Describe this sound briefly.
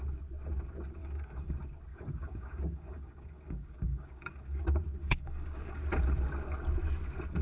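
Wind buffeting the microphone and water rushing along the hull of a Thistle sailing dinghy under sail, with a few sharp knocks.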